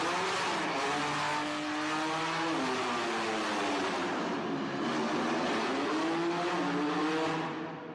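BMW M3's turbocharged straight-six held at high revs during a burnout, the revs wavering up and down, over the hiss of the spinning rear tyres, inside a road tunnel. The sound fades near the end.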